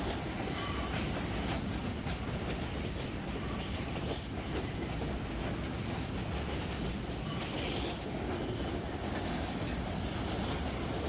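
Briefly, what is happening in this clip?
R68 New York City subway train running alongside the platform: a steady loud rumble of steel wheels on rail with clickety-clack from the rail joints, and brief high wheel squeals now and then.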